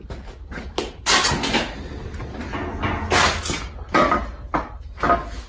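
Scattered light knocks and scuffs, with two short rushing hisses about one and three seconds in.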